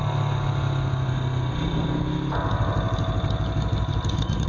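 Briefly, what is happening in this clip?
Motorcycle engine running steadily while the bike is ridden, its note shifting a few times.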